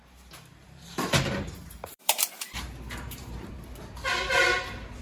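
Metal truck differential parts being handled on a workshop floor, with a loud clank a little over a second in. A vehicle horn honks briefly about four and a half seconds in.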